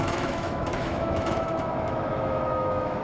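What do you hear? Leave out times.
Inside a 2002 Neoplan AN440LF transit bus under way: its Cummins ISL straight-six diesel and Allison B400R automatic transmission running, with a steady low rumble and several faint whining tones that drift slowly up and down in pitch. Frequent sharp rattles and knocks from the body and fittings sound over it.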